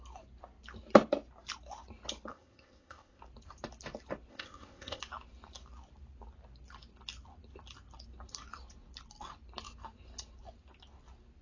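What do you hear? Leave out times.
Close-miked chewing and crunching of a fried vegetable samosa: many small crisp clicks and wet mouth sounds.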